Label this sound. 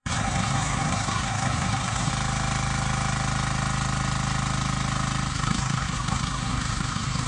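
excavator engine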